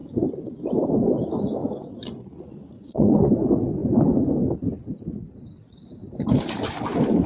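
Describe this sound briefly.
Seawater sloshing and splashing against the side of a kayak in uneven swells, with a few sharp knocks and clicks.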